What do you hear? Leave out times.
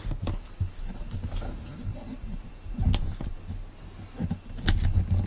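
Cats playing with a string teaser toy.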